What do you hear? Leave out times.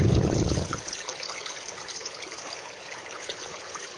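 Water trickling and lapping along the hulls of a sailing catamaran under way, a steady gentle wash with small splashes.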